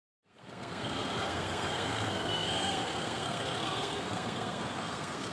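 City street ambience fading in about half a second in: a steady hum of road traffic and vehicle engines.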